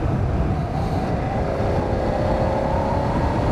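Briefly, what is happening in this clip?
BMW F900R parallel-twin engine with road and wind noise, heard from a rider's camera.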